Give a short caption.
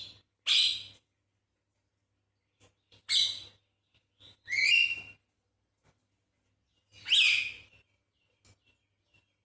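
Javan myna (jalak kebo) giving a series of about seven short, harsh, rasping calls in irregular bursts, a few of them ending in a brief whistled slur.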